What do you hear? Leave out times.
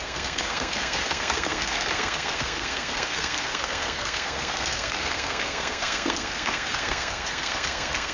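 Steady rain falling, an even hiss with many individual drops ticking through it.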